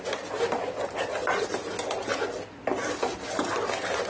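Metal spoon stirring a thick mango-pulp and cornflour mixture in a non-stick pan: a continuous wet scraping with small ticks of the spoon against the pan, easing off briefly about two and a half seconds in.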